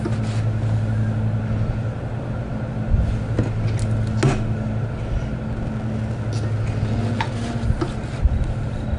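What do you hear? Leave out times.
A soap loaf being slid and repositioned by hand in a wooden soap cutter with an acrylic tray.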